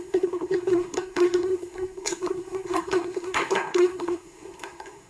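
A loose fuel filter rattling inside a Ryobi string trimmer's plastic fuel tank as the trimmer is tipped, then dropping out onto a wooden workbench: a run of irregular clicks and knocks that stops about four and a half seconds in, with one low knock near the end.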